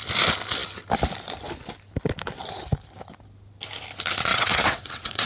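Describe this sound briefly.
Crumpled plastic bag crinkling and rustling in irregular bursts as bits of it are handled and pushed into a taped paper pouch.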